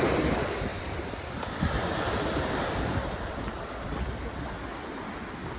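Sea waves breaking and washing over a pebble shore: the hiss of a wave's wash is loudest at the start and fades away over the next few seconds. Wind rumbles on the microphone throughout.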